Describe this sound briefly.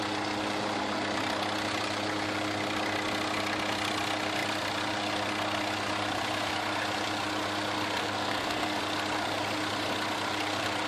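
Northrop Grumman MQ-8B Fire Scout unmanned helicopter hovering, its turboshaft engine and rotor running steadily as a loud, even noise over a low hum.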